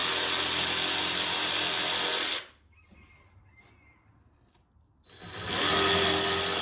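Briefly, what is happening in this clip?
Jigsaw cutting a thin wooden board, cutting out eye holes.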